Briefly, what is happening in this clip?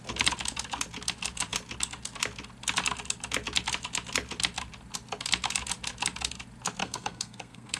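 Touch-typing at about 50 words per minute on a Das Keyboard III Ultimate with clicky Cherry MX Blue switches, plate-mounted, with thin ABS blank keycaps: a dense, fast stream of key clicks broken by a few brief pauses.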